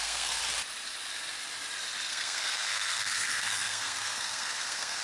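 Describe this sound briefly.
OO gauge model GWR Castle class locomotive and its coaches running along the track: a steady rushing rattle of motor and wheels.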